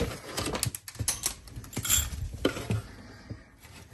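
Crinkling and rustling of a bag of guinea pig food as a hand digs out pellets, with many small clicks, dying away in the last second or so.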